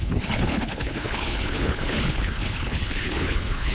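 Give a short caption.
Wind buffeting the microphone over the low rumble of a Polygon D6 mountain bike rolling along a dirt trail.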